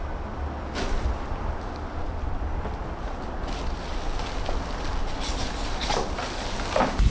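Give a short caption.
Plastic wrapping rustling and crinkling, and a cardboard box being handled, as an espresso machine is unpacked.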